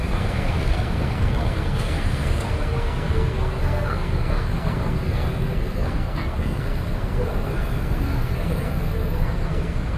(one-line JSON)
{"title": "新興區玉衡里, Kaohsiung City - Sitting on the roadside", "date": "2014-05-15 19:59:00", "description": "Sitting on the roadside, in the Shopping district, Traffic Sound", "latitude": "22.62", "longitude": "120.30", "altitude": "8", "timezone": "Asia/Taipei"}